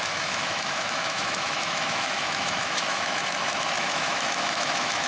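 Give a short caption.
John Deere 6930 tractor's six-cylinder engine running steadily as it drives the PTO of a Richard Western muck spreader, with the spreader's rear beaters throwing muck.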